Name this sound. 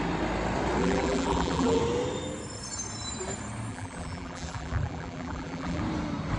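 garbage truck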